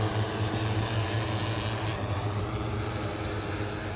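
Multirotor agricultural spraying drone flying at a distance, its rotors giving a steady hum of several layered tones that grows slightly fainter.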